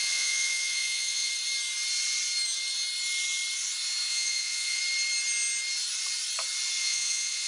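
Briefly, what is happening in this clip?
Bosch compact router running at high speed as it cuts along the edge of a Douglas fir frame: a steady high whine.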